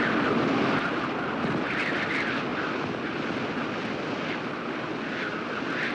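Wind rushing steadily with irregular gusts, easing a little about a second in.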